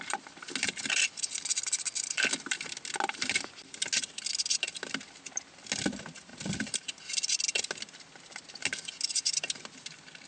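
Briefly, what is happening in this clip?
Ceramic tiles being handled and set during tiling: a busy run of light clinks, scrapes and rattles, many quick ones close together.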